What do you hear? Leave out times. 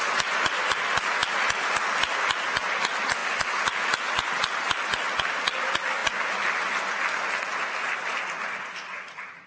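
A large audience applauding.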